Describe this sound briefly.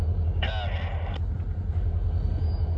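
Freight train of covered hoppers and tank cars rolling slowly past, a steady low rumble of wheels on rail.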